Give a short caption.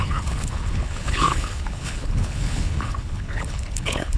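Wind buffeting the microphone in a steady low rumble, with a dog making short sounds now and then.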